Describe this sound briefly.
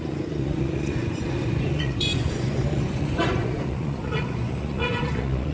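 Road traffic running steadily.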